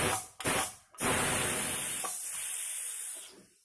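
Steam hissing out of the vent pipe of a Prestige Popular aluminium pressure cooker as its weight is lifted off to let the pressure out. There are two short spurts, then a longer hiss that dies away over about two seconds as the pressure drops.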